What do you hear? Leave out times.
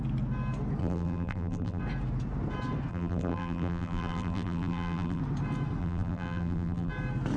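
Motorcycle engine and wind rushing over the microphone while riding at speed, loud and steady.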